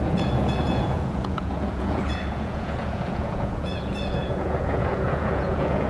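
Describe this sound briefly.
A plow truck's engine and tyre rumble, steady and slowly fading as it drives away.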